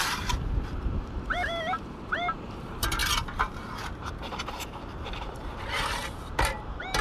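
Shovel digging into wet sand and gravel among rocks, scraping and knocking against stones in several strokes. About one and a half seconds in, a Minelab metal detector gives two short rising beeps as its coil passes over the buried target, over a steady low rumble.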